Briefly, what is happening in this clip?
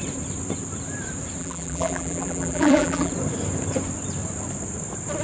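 Steady high-pitched insect drone, with a few brief faint sounds over it.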